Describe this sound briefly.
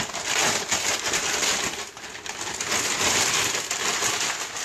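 Plastic packaging bag crinkling and rustling as a coiled TIG torch lead is pulled out of it.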